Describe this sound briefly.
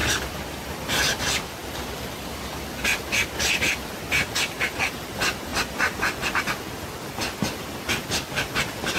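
Handwriting on paper: faint, irregular scratchy strokes of a pen, in quick runs with short pauses.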